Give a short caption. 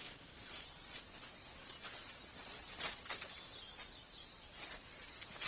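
Steady high-pitched chorus of forest insects.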